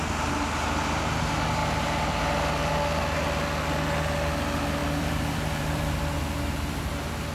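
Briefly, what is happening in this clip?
Water truck's engine running steadily as it drives past on the dirt racetrack, over a hiss of water spraying from its rear spray bar onto the dirt.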